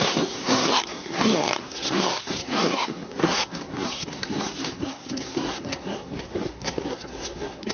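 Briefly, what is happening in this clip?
Soft freezer frost being crunched and chewed, with gloved fingers scraping frost from a chest freezer's walls.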